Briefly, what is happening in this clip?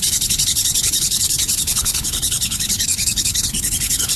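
Fast, continuous high squeaking from a drinking glass rubbed with a piece of foam (gabus), imitating the distress squeaks of a trapped bird to lure sunbirds.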